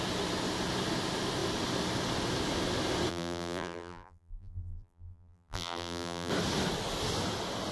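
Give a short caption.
Pressure washer running, its jet of water hissing against a car's body panels over the steady drone of the pump.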